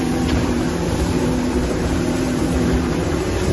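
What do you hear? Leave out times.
Twin Suzuki outboard motors running steadily at cruising speed, with water rushing past the hull.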